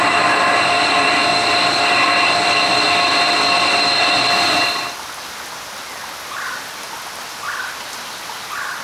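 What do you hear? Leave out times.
Colchester metal lathe running, with a steady multi-tone gear whine while a large twist drill bores into the spinning bar.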